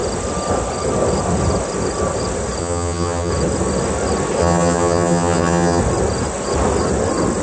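Honey bees buzzing in a steady hum around an opened hive, the colony stirred up. Crickets chirp faintly in a regular rhythm behind it.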